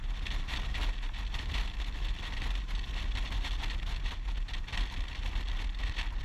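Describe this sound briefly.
Wind rushing over the camera microphone as a motorcycle cruises at steady road speed, with the engine's drone underneath.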